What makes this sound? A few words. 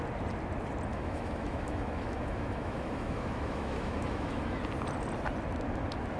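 fishing reel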